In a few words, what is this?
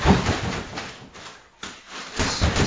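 punching bag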